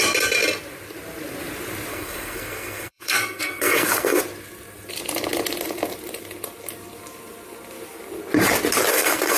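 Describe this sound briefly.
Metal ladle scraping and clinking against the side of a metal pot as it stirs boiling jaggery syrup, in three short bouts with a softer steady hiss between. The syrup is being boiled down to thread consistency.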